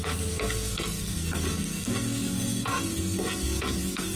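Diced ham and bacon with onions sizzling in a non-stick wok while a black plastic spoon stirs them, knocking and scraping against the pan in an irregular run of clicks, about two to three a second.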